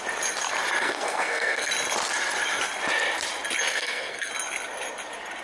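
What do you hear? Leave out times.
Footsteps through forest undergrowth, with scattered twigs snapping.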